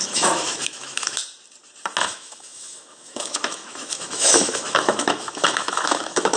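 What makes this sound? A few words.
marker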